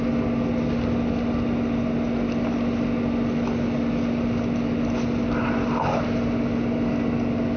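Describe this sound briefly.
Steady machinery hum of a meat cutting room.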